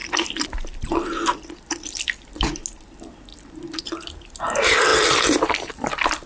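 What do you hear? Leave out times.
Close-miked eating of spicy beef brisket soup (chadol yukgaejang): wet chewing and lip smacks throughout.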